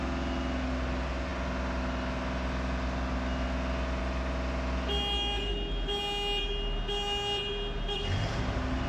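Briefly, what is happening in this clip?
Steady drone of construction machinery running, with held tones that shift in pitch now and then.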